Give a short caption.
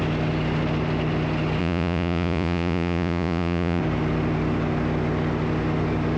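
Frick circular sawmill, its large blade driven by belts from an engine, running steadily while it saws a poplar board.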